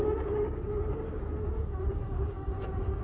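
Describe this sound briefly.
Electric drive of a 1/10-scale Traxxas TRX-4 Defender RC crawler whining steadily as it crawls over the dirt track, with a low rumble underneath.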